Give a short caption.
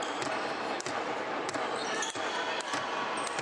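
Handball being played on an indoor court: the ball bounces on the wooden floor in sharp slaps and sneakers squeak, under a steady babble of voices calling out, echoing in the hall.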